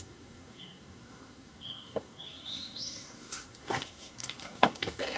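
Small birds chirping in short calls, then several light knocks and clatters as a wooden smoker lid and an enamel cup are handled on a table, the sharpest knock about four and a half seconds in.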